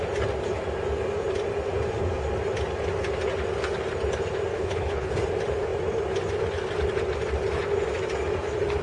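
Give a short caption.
Running noise of a moving Amtrak passenger train heard inside a sleeping-car room: a steady low rumble with a steady hum over it and a few light clicks.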